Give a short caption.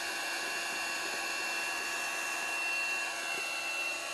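Heavy electric drill driving a reduction gearbox to screw a steel pile into the ground, running steadily under load with a high gear whine.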